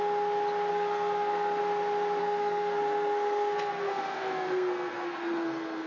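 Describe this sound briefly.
A 1.5 HP Penn State Industries dust collector running steadily with a strong, even impeller whine and hum.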